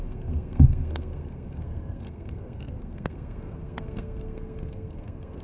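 Hand embroidery: floss pulled through taut fabric in an embroidery hoop, with small scattered clicks and rustles of needle, thread and fingers on the cloth, and a low thump about half a second in.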